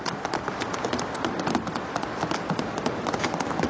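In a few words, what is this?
hammer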